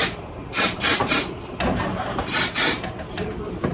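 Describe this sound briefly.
Hand-held spray bottle misting hair.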